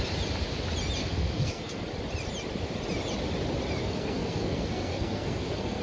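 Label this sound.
ocean surf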